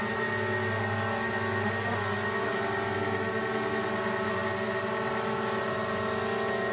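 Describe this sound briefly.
Small quadcopter drone hovering, its propellers giving a steady high whine made of several held tones. It swells slightly a couple of times.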